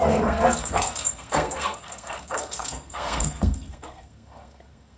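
Two dogs, a Dalmatian and a curly-coated dog, play-fighting: short growly play vocalizations and scuffling in irregular bursts that fade toward the end. This is normal dog play, not aggression.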